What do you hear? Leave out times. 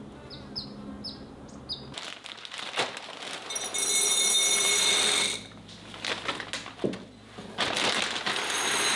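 Dried grains, sorghum among them, poured into glass jars in two long pours, a loud rattling rush of grain on glass. Sharp knocks and clinks follow as the filled jars and their lids are handled. A few faint bird chirps come before the pouring.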